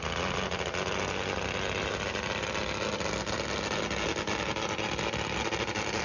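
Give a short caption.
Nitro-burning Top Fuel drag motorcycle engine running loud and rough after fire-up.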